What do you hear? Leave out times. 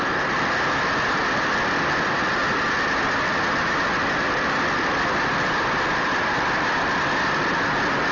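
Steady, unchanging drone of a B-25 Mitchell's two Wright R-2600 Twin Cyclone radial engines and the rush of air, heard from inside the bomber's glazed nose compartment in cruising flight.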